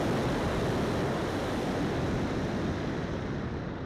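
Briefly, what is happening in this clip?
Airflow rushing over the microphone of a camera mounted on the wing tip of a radio-controlled glider in flight.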